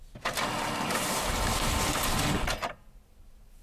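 Epson ES-580W sheet-fed document scanner feeding and scanning a page: a sharp click about half a second in, then roughly two and a half seconds of steady motor and feed-roller whirring that stops near the three-second mark.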